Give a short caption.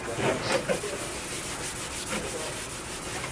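A cloth rubbing and scrubbing over the hard rind of a whole watermelon.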